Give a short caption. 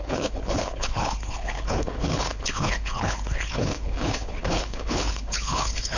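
Close-miked crunching and chewing of carbonated ice: dense, continuous cracking of frosty ice blocks bitten and ground between the teeth, over a steady low hum.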